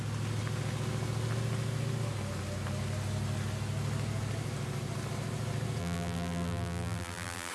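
A Jeep's engine running steadily as the vehicle drives along a dirt trail. Near the end the engine sound drops away and the steady rush of a waterfall takes over.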